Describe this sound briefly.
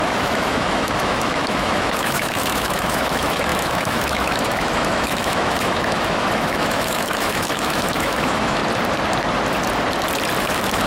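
River water trickling and lapping at a reedy bank, a steady wash full of fine crackling drips.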